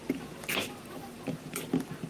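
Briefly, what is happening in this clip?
Chef's knife chopping sweet peppers on a plastic cutting board: about eight sharp knocks of the blade hitting the board, irregularly spaced.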